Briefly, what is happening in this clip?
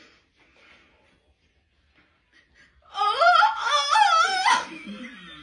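A few soft breathy snickers.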